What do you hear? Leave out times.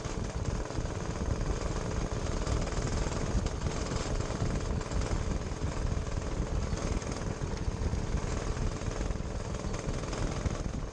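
Racing kart engine running hard on a dirt oval, heard from on board with heavy wind noise over the microphone.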